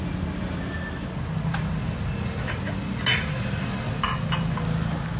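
Pot of pho broth boiling hard, a steady hissing bubble with a low rumble underneath. A sharp clink comes about three seconds in, and a fainter one about a second later.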